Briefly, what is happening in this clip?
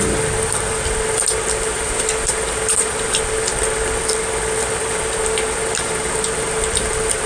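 Close-up eating sounds: scattered sharp clicks and smacks of chewing and tearing fried chicken by hand. A steady hum runs underneath.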